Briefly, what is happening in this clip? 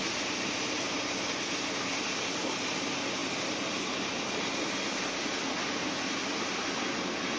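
Heavy diesel truck engine running steadily at a standstill.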